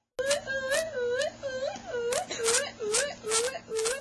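A person's voice moaning short, repeated 'oh' cries, about two to three a second, starting abruptly after a brief dropout of sound.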